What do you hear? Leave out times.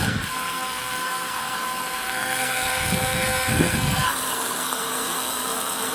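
Small DC hobby motor spinning a homemade fan blade, a steady high whine. There are two brief low rumbles along the way.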